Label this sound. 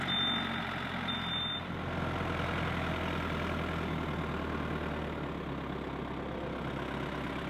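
tractor engine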